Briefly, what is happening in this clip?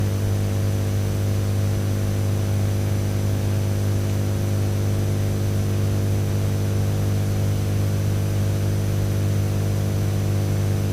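Steady electrical mains hum with a stack of overtones, over constant hiss and a faint high whine, unchanging throughout: the background noise of a silent film transferred to video, with no other sound.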